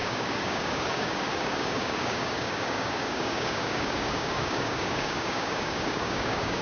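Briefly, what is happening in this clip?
Steady rushing of a mountain stream, an even wash of noise that does not change.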